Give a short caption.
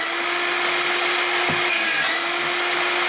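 Einhell TE-TS 36/210 cordless table saw running with a steady motor whine and making about a dozen short cuts through wood. Each cut pulls the motor pitch down briefly under load and adds a burst of cutting noise.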